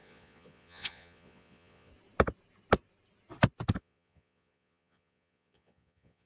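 Computer keyboard keys struck close to the microphone: a soft click, then a run of about six loud, sharp clacks over a second and a half, after which only a few faint taps follow.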